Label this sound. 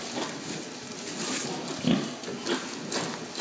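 piglet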